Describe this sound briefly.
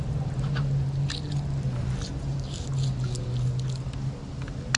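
A fillet knife works along a cero mackerel fillet on a plastic cutting board, skinning it, with faint scrapes over a steady low hum.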